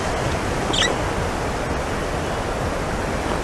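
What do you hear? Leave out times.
Steady outdoor hiss of forest air at a nest camera's microphone.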